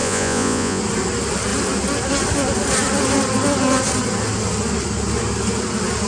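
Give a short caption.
Honeybees buzzing at the entrance of a nuc hive: a steady hum of the colony.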